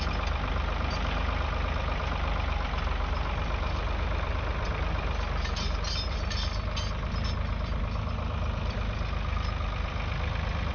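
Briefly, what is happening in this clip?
A 1970 Ford 3000's 2.9-litre three-cylinder diesel engine running steadily while the tractor works a two-furrow mounted plough.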